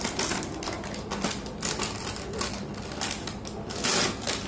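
Scissors snipping through a plastic snack packet in a run of quick, crisp cuts, with a louder rustle of the packet about three and a half seconds in.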